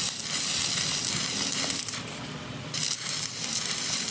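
Stick (arc) welding on a truck's rear axle: the electrode arc crackles and sizzles for about two seconds, breaks off briefly, then strikes again for about another second and a half.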